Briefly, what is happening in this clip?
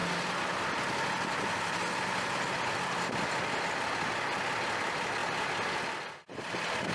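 Fire engine idling steadily amid street traffic noise.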